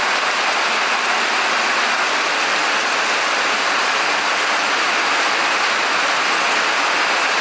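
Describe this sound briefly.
Steady hiss of rain falling.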